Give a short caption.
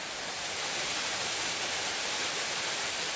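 Waterfall splashing down a rock face.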